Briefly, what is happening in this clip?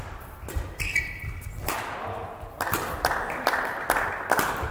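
Badminton rally: racket strikes on the shuttlecock and shoe squeaks on the court floor.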